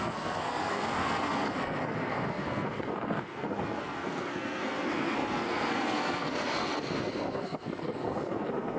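Airbus A220 jet airliner passing low on final approach: steady jet engine noise, with a faint high whine that falls in pitch near the end.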